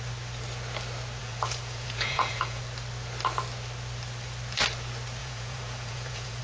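A knife pressing and smoothing soft hot-process soap in a plastic-lined mold: a few scattered light clicks and taps, the sharpest one about four and a half seconds in, over a steady low hum.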